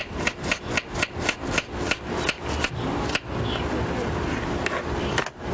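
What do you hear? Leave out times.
Kitchen knife chopping a peeled banana into slices.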